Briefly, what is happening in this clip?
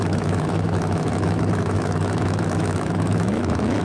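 Top Alcohol Funny Car engines, supercharged methanol-burning V8s, running loud.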